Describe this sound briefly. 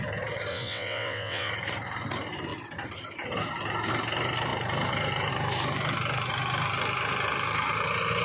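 Powertrac 434 DS Plus tractor's three-cylinder diesel engine running steadily as it pulls a trolley loaded with mud.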